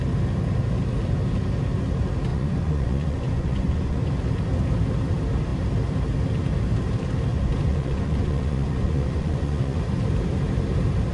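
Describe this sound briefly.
Peterbilt 389 semi truck's diesel engine running under way, a steady low rumble with road noise, heard from inside the cab.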